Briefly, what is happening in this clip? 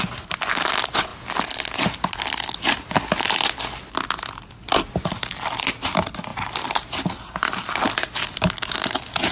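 Fingers squishing and folding a thick slime studded with coloured beads, giving a dense, irregular run of crunchy crackling.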